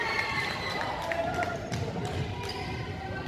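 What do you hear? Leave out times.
Basketball being dribbled on a hardwood gym floor, the knocks echoing in the hall over the murmur of spectators' voices.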